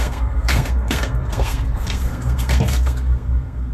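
Tarot cards shuffled by hand: a quick, irregular run of soft card slaps and slides that thins out near the end.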